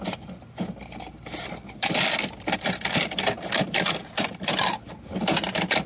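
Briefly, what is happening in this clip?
Hard plastic clicking and rattling as a toy side-loading garbage truck's bin-lifter arm is worked by hand and plastic toy bins are handled.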